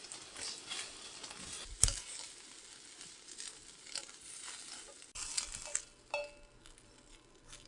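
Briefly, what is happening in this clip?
Cubes of meat sizzling as they fry in a pan, stirred and turned with wooden chopsticks.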